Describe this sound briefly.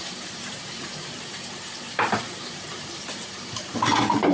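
Kitchenware handled on a countertop.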